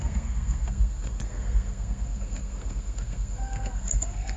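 Computer keyboard being typed on: a quick, irregular run of light key clicks, with one louder click about three and a half seconds in.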